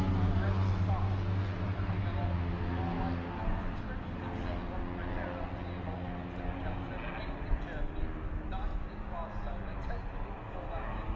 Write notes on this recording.
british motorcycle grand prix ... moto three free practice two ... dpa 4060s on t bar on tripod to zoom f6 ...